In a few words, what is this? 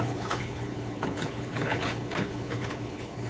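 laptop panel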